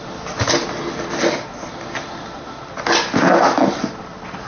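A cardboard clock box handled and turned over in the hands: rustling and scraping of the cardboard in short bursts, loudest about three seconds in.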